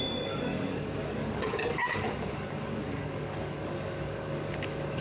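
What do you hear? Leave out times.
Noodle vending machine's delivery hatch: a short beep.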